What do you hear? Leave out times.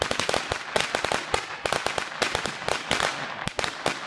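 A long string of firecrackers going off on the ground.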